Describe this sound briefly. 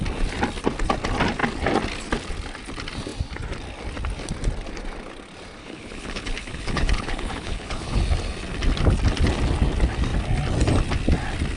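Orbea Rise e-mountain bike riding down rocky singletrack: tyres crunching over loose stones and rock slabs, and the bike clattering and rattling with many irregular knocks as it hits the rocks, over a steady low rumble.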